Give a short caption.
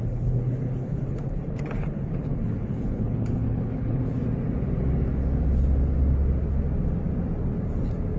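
Steady engine and tyre rumble heard from inside the cabin of a car cruising along a highway.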